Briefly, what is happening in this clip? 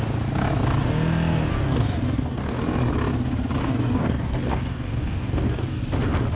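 Yamaha Raptor sport ATV engine, a single-cylinder four-stroke, running steadily under throttle on a bumpy dirt trail, heard from the rider's helmet, with scattered knocks and rattles from the ride.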